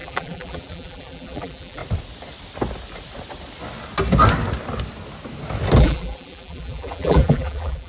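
Aluminium pop-up camper roof being unlatched and pushed up by hand: a few light clicks at first, then a scraping knock about three and a half seconds in, the loudest thump about five and a half seconds in and another clunk a second and a half later as the roof rises and its fabric walls unfold.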